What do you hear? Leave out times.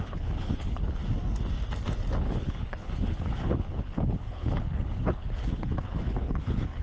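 Wind buffeting the microphone as a mountain bike rolls fast down a dirt singletrack, with steady tyre rumble and frequent short rattling knocks from the bike over bumps.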